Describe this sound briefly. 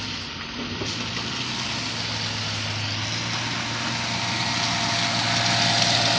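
Engine of a lifted Jeep Cherokee XJ running at low speed as it crawls through mud, getting gradually louder as it approaches, over a steady low engine hum.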